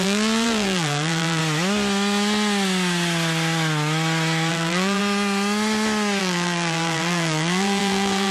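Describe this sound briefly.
Chainsaw revving.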